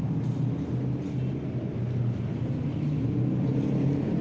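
Steady low rumble of road traffic passing close by.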